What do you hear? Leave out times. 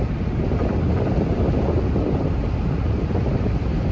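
Funco FD9 sand car's twin-turbo LS V8 running hard under acceleration, over a heavy low rumble.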